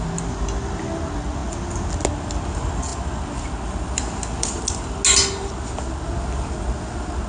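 Handling noise from dresses on hangers being moved on a clothes rack: a few sharp clicks and a short rustle just after five seconds, over a low steady hum.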